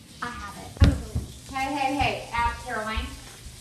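A child's voice making several short, high-pitched wordless vocal sounds, with a sharp knock about a second in.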